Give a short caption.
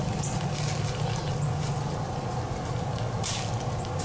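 Deer feeding at close range: faint scattered crunches and ticks of chewing and stepping, over a quiet background.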